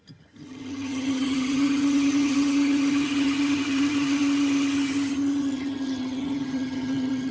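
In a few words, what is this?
shop vacuum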